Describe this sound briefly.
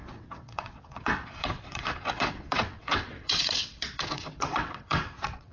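A small screwdriver backing out the screws of a Gigabyte G5 laptop's plastic bottom case: an irregular run of light clicks and ticks, metal on screw heads and plastic, with a few sharper knocks.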